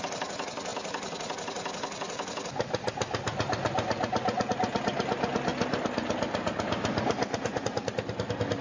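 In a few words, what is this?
engine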